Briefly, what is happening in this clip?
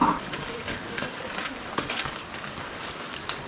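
Gas stove burner hissing while a whole chicken is singed over its flame, with scattered small crackles and a few louder knocks.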